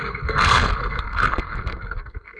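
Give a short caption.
Onboard sound of a WLtoys electric RC buggy driving over rough wet ground: the motor and gears whine, rising and falling with the throttle, over a rumble from the tyres and chassis.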